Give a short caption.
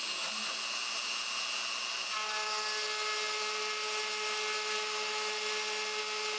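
ShopBot CNC router with a 1/8-inch carbide end mill cutting steel plate: the variable-speed router, at setting 3 of 6, whines steadily over the harsh noise of the cut.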